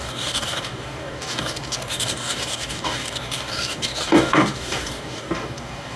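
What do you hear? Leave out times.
Handling noise from an EPP foam RC airplane being turned over in the hands: foam and plastic rubbing and scratching.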